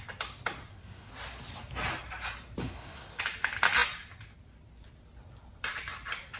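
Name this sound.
tools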